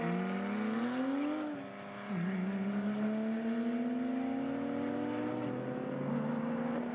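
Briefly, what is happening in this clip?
Several performance cars accelerating hard away one after another, engines revving up through the gears with a drop in pitch at each shift.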